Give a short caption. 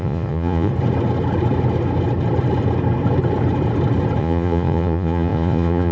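Freightliner Coronado semi-truck's diesel engine idling with a steady, even low hum, heard from inside the cab.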